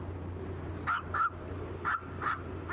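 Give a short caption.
A small dog yapping.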